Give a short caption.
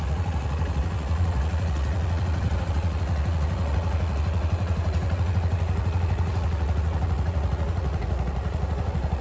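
Yamaha SR400's single-cylinder air-cooled four-stroke engine idling steadily on its stock exhaust.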